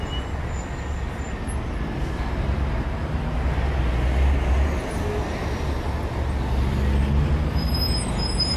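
Road noise heard from inside a moving car: a steady low rumble of tyres and engine under a hiss of wind and road.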